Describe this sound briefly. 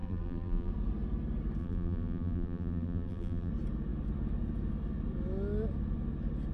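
Diesel engine idling with a steady low rumble, heard from inside a semi-truck's sleeper cab.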